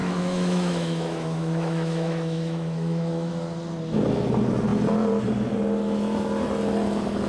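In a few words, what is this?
motorcycle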